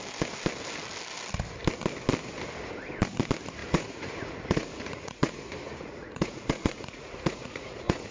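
Fireworks display: aerial shells bursting in a rapid, irregular series of sharp bangs, several a second, over a steady background of noise between the bangs.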